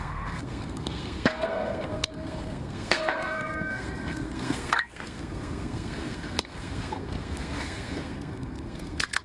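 Two metallic clangs about a second and a half apart, each ringing on for about a second like knocked metal camp gear, over the steady rush of a wood fire burning in a metal stove. A quick run of sharp crackles near the end.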